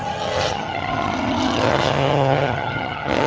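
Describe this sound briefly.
A car doing donuts: its tyres squeal without a break while the engine revs up and down over and over.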